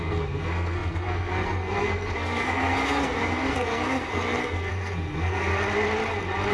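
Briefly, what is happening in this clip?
Peugeot 206 race car's engine heard from inside the cockpit at racing speed, its revs dipping and climbing again several times as the driver shifts and lifts, over a steady low rumble.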